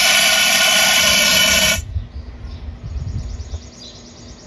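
Compressed air hissing through a venturi coolant vacuum tool as it pulls a vacuum on the engine's cooling system. A click just in, then the hiss grows louder and cuts off suddenly about two seconds in.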